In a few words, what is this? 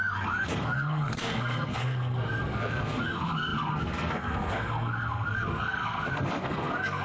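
police siren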